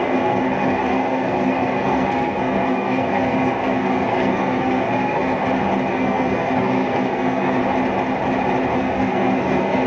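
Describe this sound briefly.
Cincinnati milling machine running steadily under cut, a steady hum with several steady gear-like tones, as its cutter mills a semi-hemispherical socket into a steel part while the rotary table is turned.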